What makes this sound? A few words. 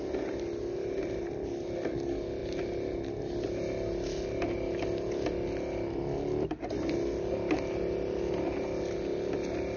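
hum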